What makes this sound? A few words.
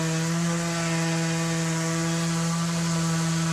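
orbital sander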